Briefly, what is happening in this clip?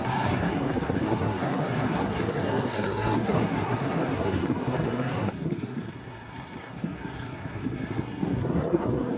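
Massey Ferguson tractor's diesel engine running under load as it pulls a trailer heaped with soil, with wind on the microphone.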